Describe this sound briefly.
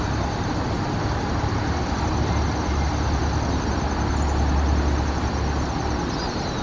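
Outdoor ambience.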